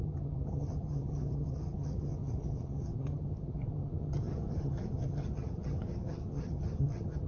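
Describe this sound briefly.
Paintbrush bristles rubbing over wooden shingles in stretches of repeated strokes, over a steady low rumble.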